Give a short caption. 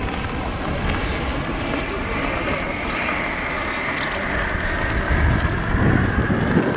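Wind buffeting the camcorder's microphone as a continuous low rumble.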